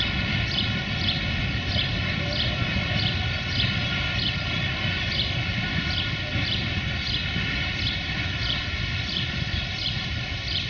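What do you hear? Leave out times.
Countryside ambience.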